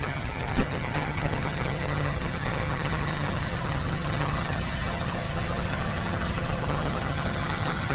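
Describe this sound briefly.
Heavy-equipment diesel engine running steadily at an even pitch, with a few light clicks and knocks over it.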